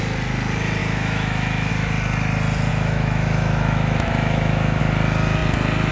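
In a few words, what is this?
ride-on mower engine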